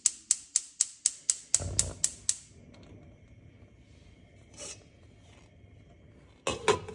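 Gas stove's electric spark igniter clicking rapidly, about four clicks a second for some two and a half seconds, until the burner catches with a soft whoosh. The lit burner then runs with a faint steady hum. Near the end there is a brief clatter as a glass pot lid is handled.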